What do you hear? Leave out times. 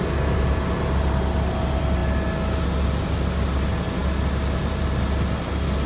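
Helicopter in flight heard from inside the cabin: a loud, steady, pulsing low rotor thrum with a constant engine whine over it.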